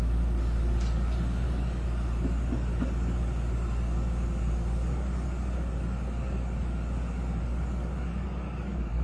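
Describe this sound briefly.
Hyundai R170W-7A wheeled excavator's diesel engine running steadily as the boom, arm and bucket are worked. The engine note shifts a few times as the hydraulics take load.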